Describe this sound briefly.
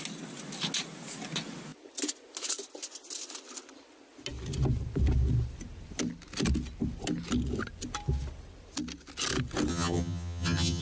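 Carpentry work: a fast, irregular run of knocks, clicks and light metallic clinks.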